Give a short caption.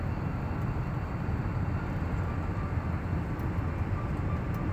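Airbus A320neo cabin noise in flight: a steady low rumble of the engines and rushing air, heard inside the cabin at a window seat over the wing.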